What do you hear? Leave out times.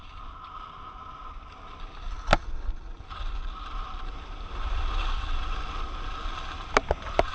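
Skis sliding and scraping down wind-packed snow, with wind rumbling on the microphone.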